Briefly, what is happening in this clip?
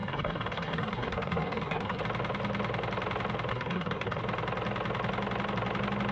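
Juki DIA Rotary 7 sewing machine running steadily at speed, its needle going up and down in a fast even rhythm as it sews the right side of a buttonhole in close zigzag stitches.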